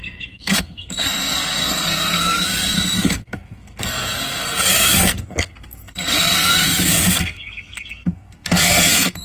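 Cordless drill with a T20 Torx bit backing out the subwoofer's speaker screws. It runs in four short spells with brief pauses between them, one spell per screw.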